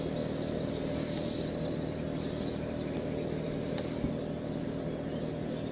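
Small birds chirping in short high calls, including a quick run of falling notes about three and a half seconds in, over a steady low hum, with one sharp click near the end.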